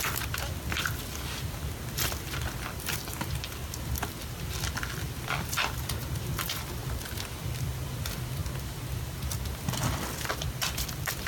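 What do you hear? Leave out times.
Hands rubbing and squeezing a lump of Play-Doh soap in thick foamy lather: faint wet squishes and scattered crackling of the foam bubbles, with a few louder squelches.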